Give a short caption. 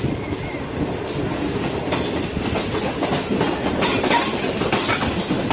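Rehman Baba Express passenger train running along the track, heard from the open doorway of a moving coach.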